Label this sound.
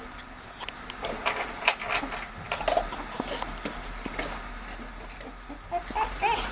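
puppy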